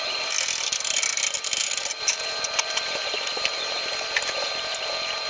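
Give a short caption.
Stick-welding arc crackling and sizzling steadily as an electrode lays a bead around the base of a steel pipe on a steel plate, with a steady high whine and scattered sharp crackles.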